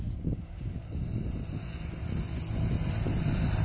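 Wind buffeting the microphone over the rumble of a 4x4 jeep driving across loose volcanic sand. The wind hiss and the rumble grow louder toward the end.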